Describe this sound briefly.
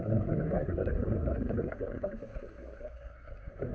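Scuba breathing through a regulator underwater.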